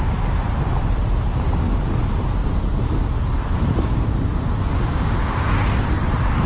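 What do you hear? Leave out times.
Car driving at city speed: steady low road rumble with wind noise on the car's microphone.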